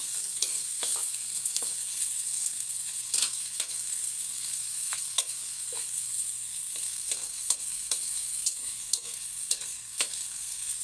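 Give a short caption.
Chicken, garlic and onion sizzling in hot oil in a metal wok, with a metal spatula scraping and clicking against the pan as it stirs.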